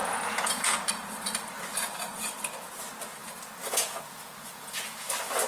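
Socket and long breaker bar clinking on a tight differential fill plug as it is strained to break it loose: a few sharp metallic clicks, the loudest just after the start, others about a second and a half and nearly four seconds in.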